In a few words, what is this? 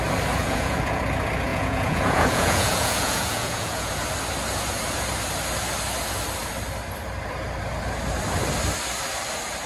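truck engine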